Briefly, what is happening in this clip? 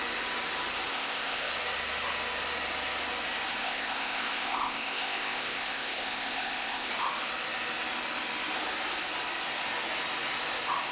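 Cordless wet-dry vacuum mop (hard-floor washer) running steadily as it is pushed over the floor.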